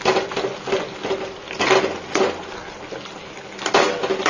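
Flat metal spatula scraping and knocking in a metal pan as it stirs and mashes soft boiled arum and pumpkin pieces in a thick curry: irregular clicks and scrapes, the strongest about two seconds in and again near four seconds, over a faint steady hum.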